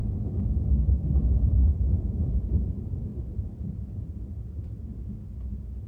Sound effects > Natural elements and explosions
Close thunder with deep rumble
Recorded on the 14th of June 2025
rain, weather, storm, rumble, thunder, thunderstorm, lightning